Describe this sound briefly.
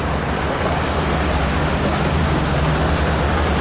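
Steady rush of water and wind noise on the microphone.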